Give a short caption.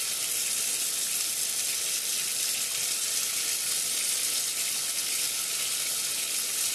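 Kitchen tap running steadily into a stainless steel sink, a continuous even hiss of water.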